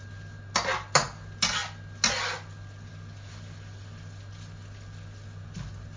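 A metal spatula scrapes and tosses thin rice noodles around a nonstick wok while they are stir-fried to soften. Four quick strokes come between about a half and two and a half seconds in, and a fainter one comes near the end, over a steady low hum.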